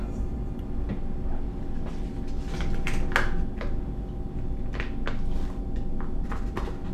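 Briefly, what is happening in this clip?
A plastic packet of salted mozuku seaweed crinkling and rustling in the hands as it is cut open and squeezed out into a bamboo basket. Scattered light clicks and taps.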